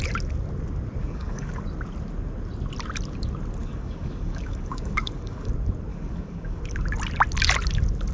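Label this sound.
lake waves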